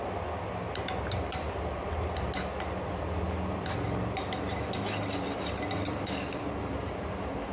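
A spoon stirring pomegranate juice in a glass bowl, knocking against the glass in scattered clicks and clinks, thickest in the second half, over a steady low background hum.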